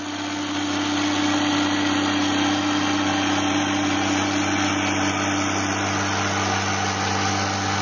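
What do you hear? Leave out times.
Tractor and New Holland 790 pull-type forage harvester running steadily while chopping standing corn and blowing it into a forage wagon: a constant machine drone with a steady hum under a broad rushing noise.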